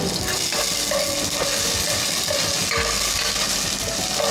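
Raisins sizzling in hot ghee in a nonstick saucepan. A spatula stirs them, scraping the pan bottom about every half second.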